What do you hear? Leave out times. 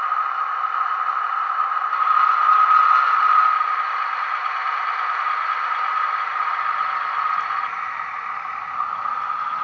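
DCC sound decoders in Bachmann OO-gauge diesel multiple unit models, fitted with Legomanbiffo sound, playing a diesel engine through their small speakers.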